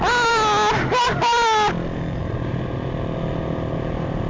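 Engine of a Yamaha Jupiter Z underbone motorcycle bored out to 180cc, running steadily at road speed. Between about a half and two seconds in, two loud high-pitched sounds slide down in pitch over it.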